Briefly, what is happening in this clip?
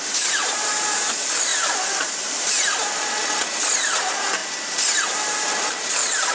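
Steel rolling mill running.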